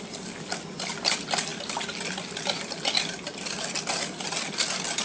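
Wire whisk beating a thin liquid mixture of eggs, canned milk and sugar in a large glass measuring cup: steady sloshing with many small irregular clicks of the whisk against the glass.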